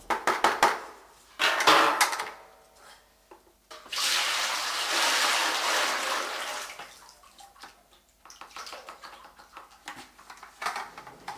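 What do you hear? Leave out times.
Liquid majolica glaze being stirred by hand and sloshed about in a plastic bucket.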